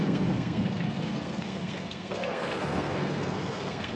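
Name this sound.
thunderstorm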